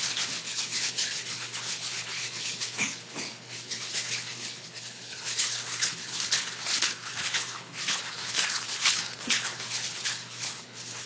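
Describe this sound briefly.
Partly melted ice and salt rattling and sloshing inside a plastic Ice Cream Magic ball that is being shaken hard to freeze the ice-cream mix inside. It makes a dense, continuous rattle with a few brief lulls.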